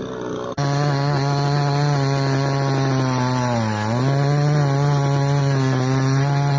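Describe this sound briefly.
Chainsaw cutting into the base of a standing tree trunk, its engine running at high revs with the pitch sagging and recovering as the chain bites under load.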